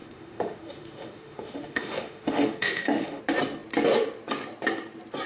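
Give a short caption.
A spatula scraping, tapping and stirring against the aluminium inner pot of an electric rice cooker, working through rendered chicken fat and seasoning.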